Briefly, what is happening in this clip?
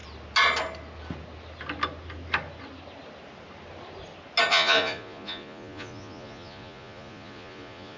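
Wrench clinking against the hydraulic coupling fittings on an excavator boom. A few sharp metal clicks.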